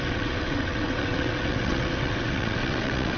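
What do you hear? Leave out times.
Farm tractor's diesel engine running steadily under load as it drags a rear-mounted tillage implement through a flooded paddy field.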